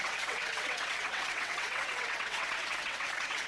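Guests applauding, many hands clapping steadily.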